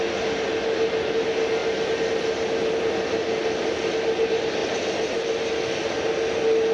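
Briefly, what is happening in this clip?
Jet airliner engines running.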